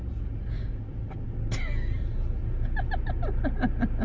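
Steady low rumble of a car cabin on the road. A sharp click comes about two seconds in, and a quick run of short voice sounds fills the last second and a half.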